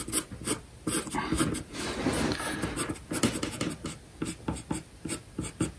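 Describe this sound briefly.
Pencil scratching on paper, faint, in many short sketching strokes.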